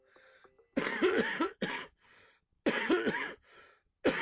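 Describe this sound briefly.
A man coughing hard in four separate bouts, with throat-clearing rasps between them.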